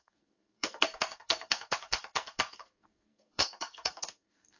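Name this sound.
slide hammer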